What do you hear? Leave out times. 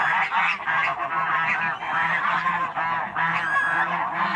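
A flock of African and Toulouse geese honking, many birds calling over one another in a constant clamour as the two groups meet at a wire fence.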